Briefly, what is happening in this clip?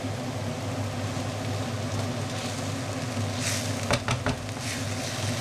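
Chopped eggplant and onion sizzling as they fry in a pan, stirred with a wooden spatula, over a steady low hum.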